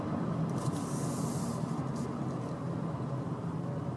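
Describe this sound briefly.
Car driving at low speed, heard from inside the cabin: a steady engine and road hum, with a few brief hissing swells over it.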